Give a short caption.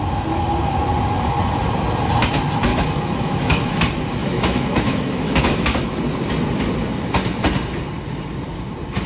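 Toyama Chiho Railway electric train running slowly through the station, with a steady whine and a brief high wheel squeal.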